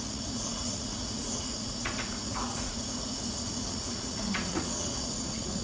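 Steady high-pitched hiss with a faint low hum: quiet room background, with a few faint brief sounds about two, two and a half and four and a half seconds in.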